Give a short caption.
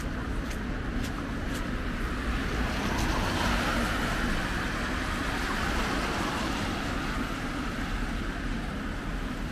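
City road traffic on wet pavement: a steady rumble and tyre hiss, with cars passing now and then.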